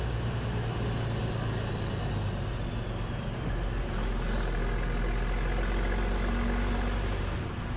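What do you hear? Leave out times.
Caterpillar C15 diesel engine of a Kenworth T800 semi, heard from inside the cab, running under load while pulling through its gears; the engine note steps at several shifts.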